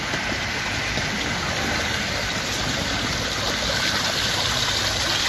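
Water falling steadily from the stone ledge of an artificial rock waterfall fountain into the pool below, a constant splashing.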